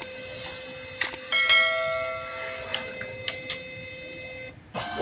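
Brother DCP-B7640DWB's automatic document feeder drawing a page through while scanning: a steady motor whine with clicks. It stops shortly before the end, followed by a brief clatter.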